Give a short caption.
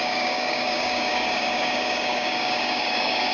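Vectrax GS-20V vertical milling machine running under power: a steady mechanical whine from the head.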